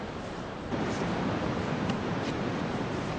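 Steady noise of wind and beach surf, which gets louder about a second in, with a few faint clicks.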